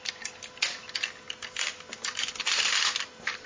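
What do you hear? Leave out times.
Takara D-98 reissue Transformers G1 Sixshot figure's parts clicking and clattering as it is transformed by hand, with bursts of rapid clicks as joints and panels are snapped into place.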